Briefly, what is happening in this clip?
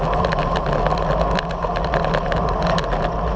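Steady rush of wind and road noise on the microphone of a camera mounted on a moving road bike, loud and unbroken, with no clear passing events.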